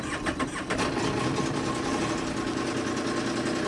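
An engine idling steadily, with a quick run of clicks and knocks during the first second.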